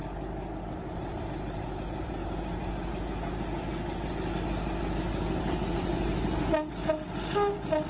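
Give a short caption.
Diesel locomotive approaching.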